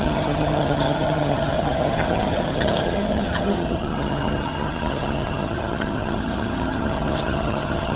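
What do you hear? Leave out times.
Mercedes-Benz Citaro city bus running.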